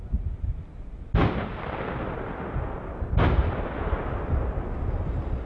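Two heavy gun blasts about two seconds apart, each followed by a long rolling echo, over a low rumble.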